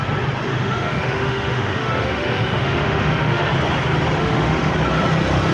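Steady rumble of a motorcycle ride in city traffic: the bike's engine and road noise with passing vehicles, plus a few faint short high tones.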